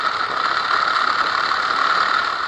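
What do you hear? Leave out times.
Steady wind and vibration noise of a motorcycle ride, picked up by a bike-mounted Drift HD170 action camera: a dense rattling hiss with no clear engine note.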